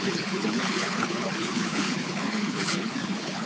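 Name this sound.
ambient noise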